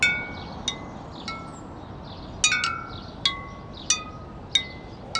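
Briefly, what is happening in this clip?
Wind chimes ringing.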